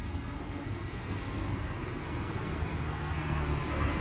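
Road traffic going by: a steady low rumble of vehicles.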